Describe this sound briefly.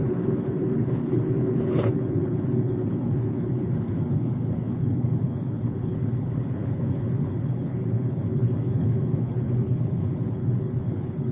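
MG ZS cruising, heard from inside the cabin: a steady rumble of tyre and engine noise.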